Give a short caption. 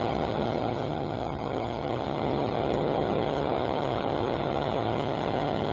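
Sea swell surging and washing over a rock ledge, foaming as it breaks and drains.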